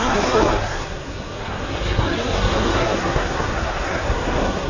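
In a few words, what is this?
ocean waves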